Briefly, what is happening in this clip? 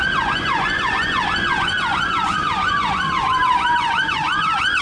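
Emergency vehicle sirens of a UK fire engine and its police escort over road traffic noise.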